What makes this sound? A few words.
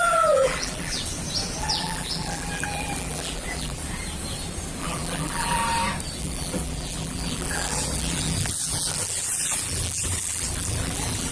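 rooster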